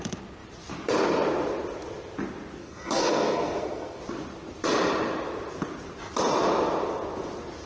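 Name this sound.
tennis racket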